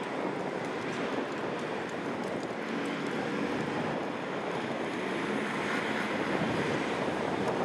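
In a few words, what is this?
siren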